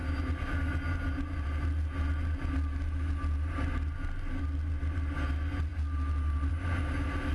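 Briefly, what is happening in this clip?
Pilot boat's engine running steadily under way: a loud, even low drone with a steady hum above it.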